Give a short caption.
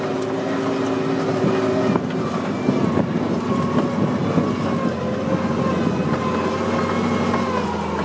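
1942 Dodge WC21 weapons carrier's flathead six-cylinder engine running under way off-road, a steady drone.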